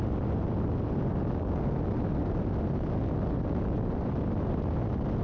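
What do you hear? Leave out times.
Loud, steady rush of wind buffeting the camera's microphones at skydiving airspeed.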